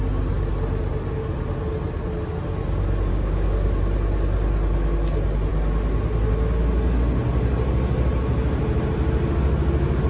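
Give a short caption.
Scania N230UD double-decker bus's five-cylinder diesel engine running as the bus drives, heard from inside the upper deck.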